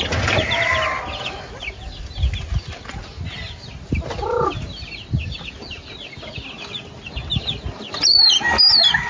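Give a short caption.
Native chickens clucking and young chickens peeping.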